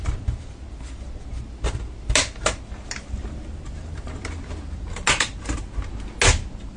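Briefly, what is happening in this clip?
Plastic retaining clips of an ASUS X401U laptop's top case snapping loose as the case is pried off the bottom case. A scatter of sharp, irregular clicks.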